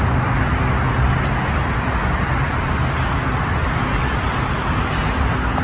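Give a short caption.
Steady road traffic noise.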